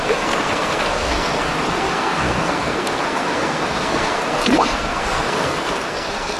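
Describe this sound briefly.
Fast mountain river water rushing steadily.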